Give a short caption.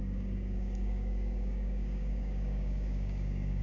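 An engine idling steadily.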